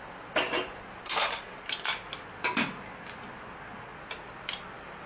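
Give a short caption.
Metal ladle clinking and scraping against the side of an aluminium pressure cooker in irregular knocks, some in quick clusters, as masala is stirred while it roasts.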